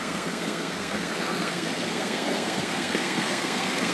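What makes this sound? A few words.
creek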